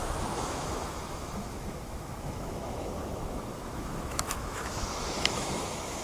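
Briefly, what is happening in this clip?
Ocean surf washing ashore in slow swells.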